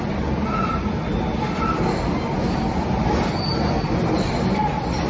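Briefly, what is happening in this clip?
London Underground 1972 Stock Bakerloo line train running: a loud, steady rumble of wheels on the rails, with short high wheel squeals now and then.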